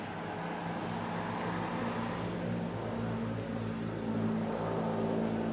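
A motor running steadily: an even, low, pitched hum over a background rush of noise.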